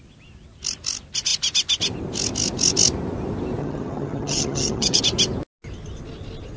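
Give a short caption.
Frogs calling in short, rapid, rattling pulsed trills, one after another with brief gaps.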